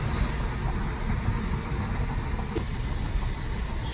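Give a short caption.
Steady rumble of a Tata Nexon petrol car on the move, mostly road and tyre noise with the engine underneath, even in level throughout.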